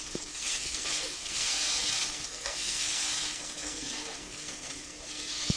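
Shredded hash browns sizzling in oil in a nonstick frying pan, the hiss swelling and easing as a plastic slotted spatula presses and turns them. A couple of dull knocks, one near the start and a louder one about five and a half seconds in.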